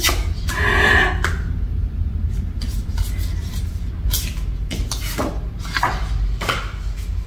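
Photocards and cardboard album pieces being handled and shuffled: a series of short scrapes and light clicks of card sliding against card.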